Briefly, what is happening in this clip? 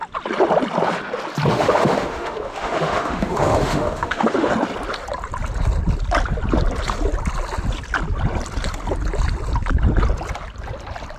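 Sea kayak paddling: paddle blades dipping, with water splashing and dripping around the hull, and wind rumbling on the microphone.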